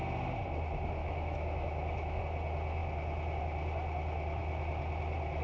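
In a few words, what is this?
truck engine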